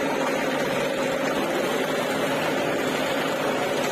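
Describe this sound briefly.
John Deere tractor's diesel engine running under load as it pulls a trailer full of earth past close by and drives off.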